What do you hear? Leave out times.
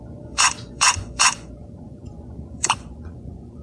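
A series of short, sharp clicks.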